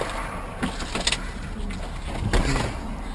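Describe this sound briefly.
A few sharp bangs and crashing bursts over a steady low hum.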